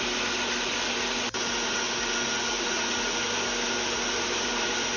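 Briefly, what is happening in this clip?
Electric mixer grinder running steadily with a steel jar, blending milk, banana, dates, almonds, makhana and ice cubes into a smoothie.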